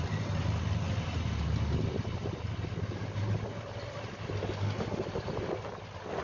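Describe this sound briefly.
Heavy diesel engines of a Caterpillar excavator and a dump truck running at a worksite, a steady low rumble.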